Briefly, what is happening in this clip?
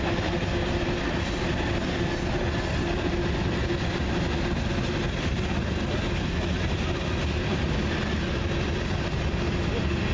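Freight cars of a long freight train rolling past at a steady speed: continuous rumble and wheel-on-rail noise, with a steady tone running under it.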